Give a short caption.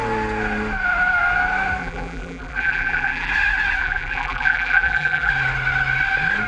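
BMW E30's engine revving up and down repeatedly while the car drifts, with long tyre squeals from the sliding tyres, heard from inside the cabin.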